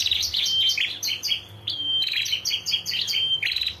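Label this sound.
prinia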